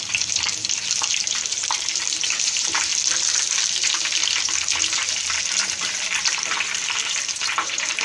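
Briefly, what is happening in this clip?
Bread rolls deep-frying in hot refined oil.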